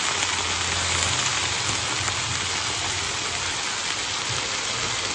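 Whole fish and vegetables sizzling steadily on a hot griddle plate.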